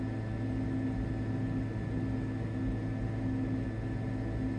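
Piaggio Ape 50's small two-stroke engine running steadily at cruising speed, heard from inside the cab: a constant low drone with a higher hum that comes and goes every second or so.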